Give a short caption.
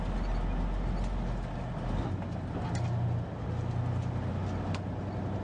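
Semi truck's diesel engine running as it creeps along at low speed, heard from inside the cab as a steady low rumble.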